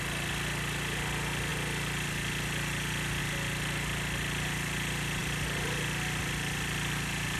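Gasoline pressure washer's small engine running steadily, with the hiss of the high-pressure water jet spraying a truck's wheel and tire.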